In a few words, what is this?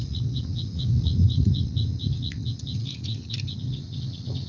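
insect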